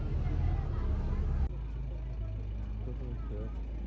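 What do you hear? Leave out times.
Street ambience with people talking nearby over a low rumble of traffic.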